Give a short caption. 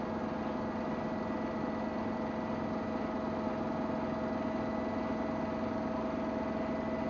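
Samsung Eco Bubble front-loading washing machine running a colour wash cycle: a steady motor hum and whine over the turning drum, its pitch creeping slightly upward.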